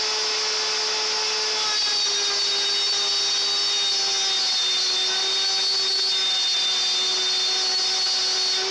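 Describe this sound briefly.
CNC router's spindle running and cutting a hole in the workpiece: a steady high whine with a cutting hiss, its pitch sagging and recovering several times as the bit takes load.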